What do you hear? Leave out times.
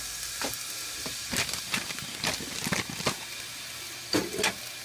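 Kitchen handling noises on a stovetop: a plastic ziplock bag crinkling and a ceramic mug being picked up and set down, as a series of sharp clicks and knocks, over a faint steady hiss.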